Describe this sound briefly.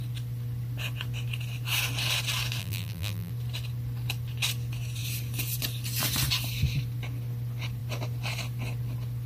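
Scissors trimming a paper planner sticker: faint, scattered snips with paper rustling between them.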